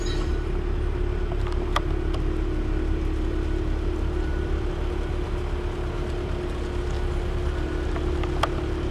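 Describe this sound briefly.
Telehandler engine running steadily as the machine drives and works its boom, with four short sharp knocks spread through.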